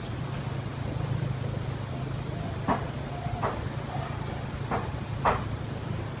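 Steady high-pitched drone of an insect chorus, with a low hum underneath and four short sharp ticks in the middle.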